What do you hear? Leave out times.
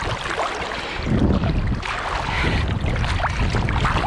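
Arm strokes of a swimmer splashing through choppy seawater.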